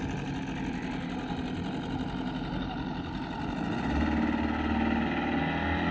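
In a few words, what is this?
outboard motor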